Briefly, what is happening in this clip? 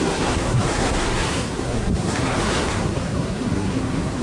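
Wind rumbling on the microphone.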